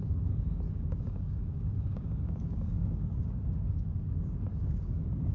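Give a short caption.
Car driving, with a steady low rumble of road and engine noise.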